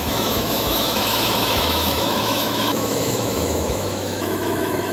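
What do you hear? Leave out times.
Handheld gas-canister blowtorch running with a steady hiss as its flame chars the wooden boards of a bird feeder.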